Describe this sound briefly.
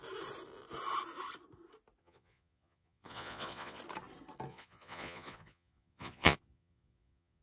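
Toy packaging being handled and opened: scattered clicks and two longer stretches of rustling and scraping.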